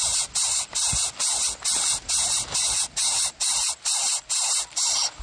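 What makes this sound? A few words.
coucal chick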